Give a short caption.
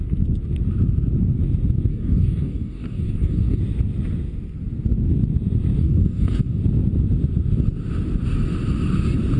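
Wind rushing over the microphone of a paraglider pilot's camera in flight: a loud, steady low rumble that swells and dips.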